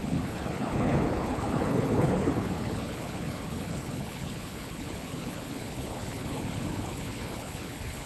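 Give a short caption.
Heavy rain falling steadily in a thunderstorm.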